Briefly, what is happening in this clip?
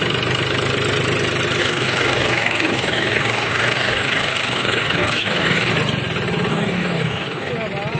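A motorcycle engine running as it rides over a rough sandy track, passing close by a Mahindra B 275 DI tractor's running diesel engine. The noise is steady.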